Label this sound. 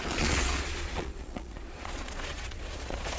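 gym chalk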